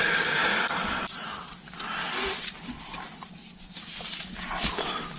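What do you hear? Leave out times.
Climbing hardware clinking and jangling: carabiners and other metal gear knocked together and clipped while a belay anchor is built.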